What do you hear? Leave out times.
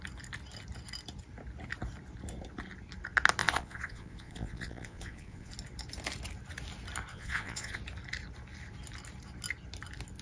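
A cat crunching dry kibble mixed with bonito flakes: faint, steady chewing made of many small crunches.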